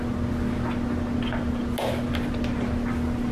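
Steady low hum of room background noise, with one sharp click about halfway through.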